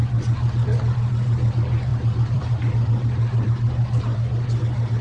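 A steady low machine hum, with faint rubbing as a cloth wipes wet-sanding slurry off the paint.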